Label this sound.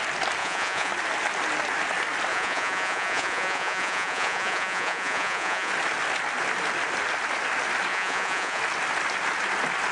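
audience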